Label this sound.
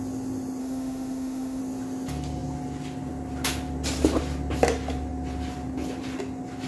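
hum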